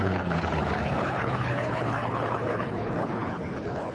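Piston-engined Unlimited-class racing plane flying past at high speed. Its loud engine and propeller note drops in pitch as it goes by, then carries on as a steady low drone as it pulls away.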